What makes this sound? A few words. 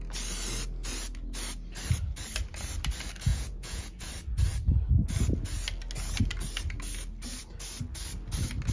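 aerosol spray can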